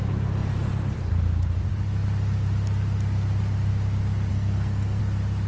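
Narrowboat's diesel engine idling with a steady low throb while the boat waits in the lock.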